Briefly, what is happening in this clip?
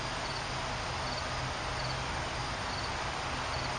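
Insect chirping outdoors, typical of a cricket.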